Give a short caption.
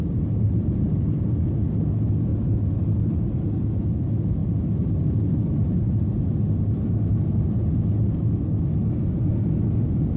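Steady low rumble of a Boeing 737-900's CFM56-7B jet engines and airframe, heard from inside the passenger cabin while the aircraft is on the ground, with a faint high whine.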